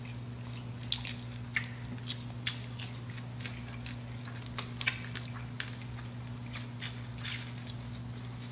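Close-up chewing and biting of bacon-wrapped shrimp, with scattered small crunches and wet mouth clicks at irregular moments, over a steady low hum.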